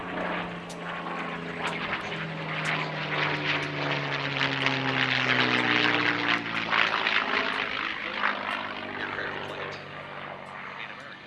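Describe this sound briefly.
A P-51D Mustang's Packard V-1650 Merlin V-12 engine and propeller in flight overhead.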